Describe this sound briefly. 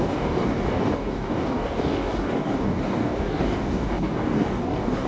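Interior of a moving railway carriage: the steady rumble of the running train, with wheels clattering over the track and the coach rattling on a rough ride.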